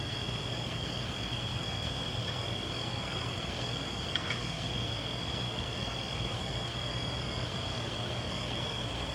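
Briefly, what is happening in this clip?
Crickets chirping: a continuous high trill with a regularly pulsing chirp above it, and a faint low steady hum underneath.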